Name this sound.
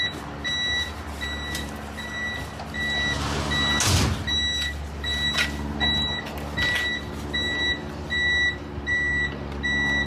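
truck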